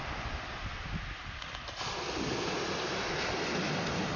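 Steady wash of small surf breaking on the beach, with a low rumble of wind on the microphone.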